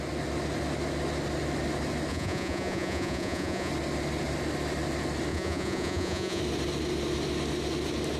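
Idling train locomotive: a steady low engine drone with a fast, even pulse.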